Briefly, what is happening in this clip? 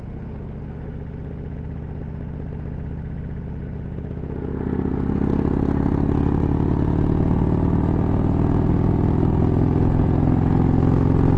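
Harley-Davidson Road Glide Ultra's Twin Cam 103 V-twin running on the road.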